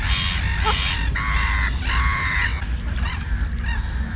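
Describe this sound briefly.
Domestic white geese honking repeatedly, many short calls one after another, over a steady low rumble.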